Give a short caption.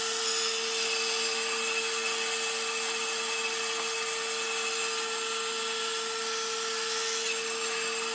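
Table saw running with a steady whine while cutting grooves along wooden boards.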